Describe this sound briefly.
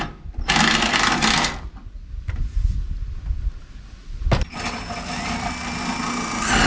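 Cordless drill running in four short bursts.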